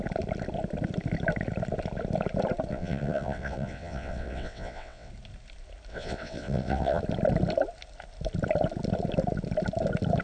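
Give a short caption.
Muffled sea water sloshing and rushing around a camera held just under the surface and rocked by the waves. The noise is low and dull, and it falls away briefly several times.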